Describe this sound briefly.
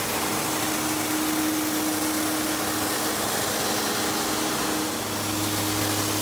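Blastrac walk-behind shot blaster running across a concrete floor, firing steel shot at the surface to blast out embedded grime.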